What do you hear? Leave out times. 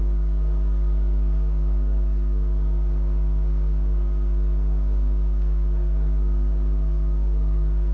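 Steady mains hum: a loud, unchanging low electrical drone with a buzzy stack of overtones, with a few faint ticks over it.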